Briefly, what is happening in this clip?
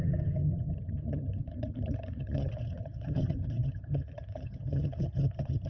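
Scuba diver breathing underwater through a regulator.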